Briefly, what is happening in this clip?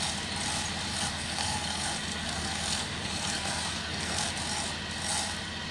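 Heavy machinery diesel engine idling steadily, with light clicks and taps now and then.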